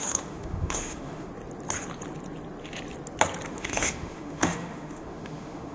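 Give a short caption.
Cooked rice, chopped boiled egg and dry dog-food kibble being mixed by hand in a stainless steel bowl: soft squishing with irregular clicks and scrapes against the bowl.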